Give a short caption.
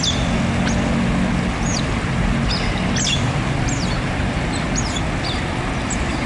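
Steady low rumble of road traffic.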